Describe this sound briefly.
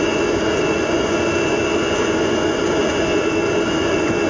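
Steady cockpit noise of an Antonov An-124 Ruslan taxiing: its Progress D-18T turbofan engines running at low power, under a steady low hum and a high whine.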